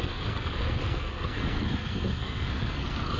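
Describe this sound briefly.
A motor vehicle running steadily on the move along a rough road.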